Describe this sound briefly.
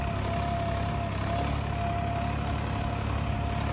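Swaraj 963FE tractor's diesel engine running steadily under load as it pulls a two-bottom reversible mouldboard plough through the soil, with a thin steady whine above the deep engine rumble.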